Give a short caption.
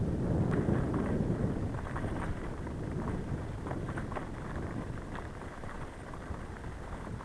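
Heavy wind noise on the microphone of a camera riding a mountain bike down a bumpy dirt track, with scattered knocks and rattles from the jolts.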